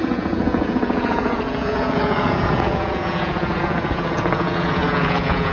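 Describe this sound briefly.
Police helicopter circling low overhead.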